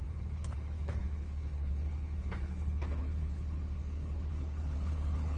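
Cummins inline-six turbo-diesel in a 2006 Ram 2500 running at low speed, heard from inside the cab: a steady deep rumble with a few faint clicks.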